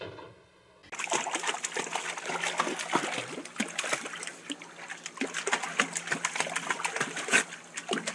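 Water splashing and sloshing as a small terrier paddles about in a bathtub of water, with a dense patter of quick irregular splashes. It starts suddenly about half a second in, after a brief quieter stretch.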